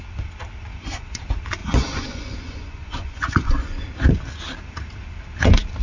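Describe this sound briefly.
Craft knife cutting into a small plastic eye-drop bottle: faint scraping with scattered small clicks.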